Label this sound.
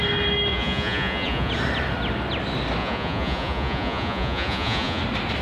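train horn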